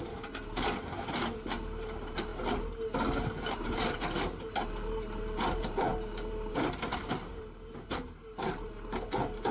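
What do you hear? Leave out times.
JCB 3DX backhoe loader at work.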